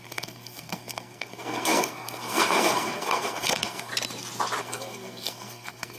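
Plastic packaging of a speed cube being handled and opened: crinkling and rustling about one and a half seconds in, then a few sharp plastic clicks.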